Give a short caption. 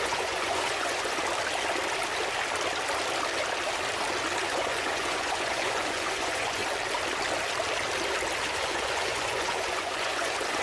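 Shallow brook water running steadily over rocks in small cascades: a continuous, close splashing that is mostly high-pitched, with little low rumble.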